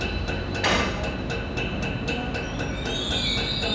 Waiting for my connection on a dark, cold, wet almost deserted station with a covid face mask that had already been on far too long. Beside me this train ticked away, skipping a beat every now and again, quite oblivious to the crazy world it existed in.
2 recordings joined together.